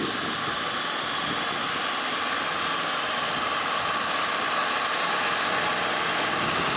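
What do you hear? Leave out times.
Kubota M6040SU tractor's four-cylinder diesel engine running steadily under load as it pulls a tiller through wet paddy mud.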